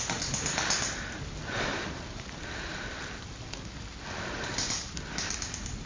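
Rain falling on woodland foliage: a steady hiss that swells in irregular louder spells.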